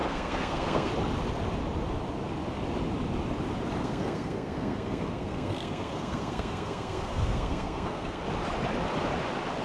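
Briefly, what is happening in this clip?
Ocean surf washing against coastal rocks in a continuous rush, with wind buffeting the microphone.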